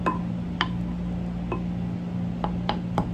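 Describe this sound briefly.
A spatula knocking against the side of a Pyrex glass measuring jug while stirring rice, about ten sharp, irregular clicks with a short glassy ring.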